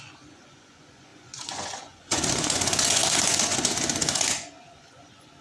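Fischer's lovebird flapping its wings in a fast flutter: a short rustle about one and a half seconds in, then a loud, rapid fluttering rattle for about two seconds that stops suddenly.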